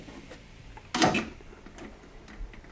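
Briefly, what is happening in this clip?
Small impact wrench hammering in two bursts, undoing 10 mm fasteners on a car's front wheel-arch liner.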